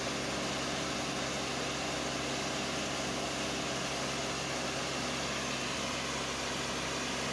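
Band sawmill's engine running steadily under load while its carbide-tipped band blade cuts lengthwise through a log.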